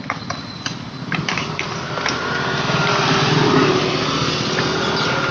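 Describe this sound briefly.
Field hockey sticks striking balls during practice drills: many sharp, irregular, distant clacks.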